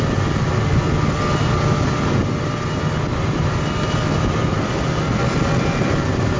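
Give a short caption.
Snowmobile engine running steadily under way, heard from on board, with a continuous drone.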